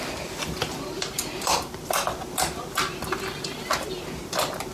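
Orange slime being pressed and poked by fingers, its trapped air popping in sharp clicks. The clicks come irregularly, about two a second, starting about half a second in, with the loudest about one and a half seconds in.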